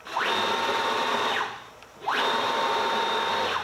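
CNC plasma table's gantry drive motors jogging the gantry at maximum hand speed, twice: each run is a whine that rises in pitch as it speeds up, holds steady for about a second, then falls away as it slows to a stop.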